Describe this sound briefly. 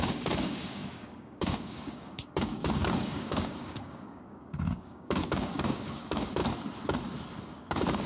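Fireworks display.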